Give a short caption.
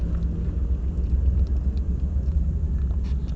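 Two kittens chewing and crunching pieces of fish, with scattered sharp clicks and smacks, over a steady low rumble.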